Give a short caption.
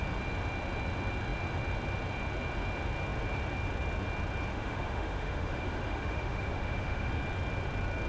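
Steady drone of running equipment and airflow inside the flight deck of a parked Boeing 747.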